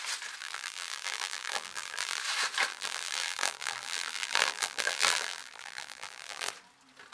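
Plastic mailer and bubble-wrap packaging crinkling and rustling as it is pulled off a box and crumpled in the hands, with a few louder crackles in the middle. It stops about six seconds in.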